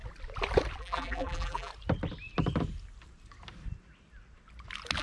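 A small hooked sooty grunter splashing at the surface beside a kayak as it is brought to hand, with a run of short splashes and knocks against the hull.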